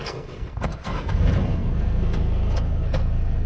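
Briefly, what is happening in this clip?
A few small clicks and knocks.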